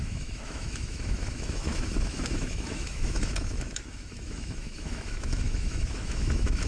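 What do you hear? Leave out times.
Bird Aeris mountain bike descending a dirt forest trail: knobbly tyres rumbling over the ground.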